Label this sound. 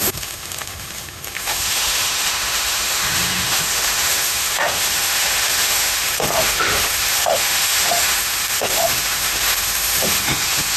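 stir-frying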